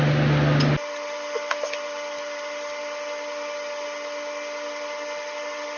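A steady low hum cuts off about half a second in, leaving a faint steady whine under a few light clicks as a steel power steering line is fitted into the dies of a hand-held flaring tool.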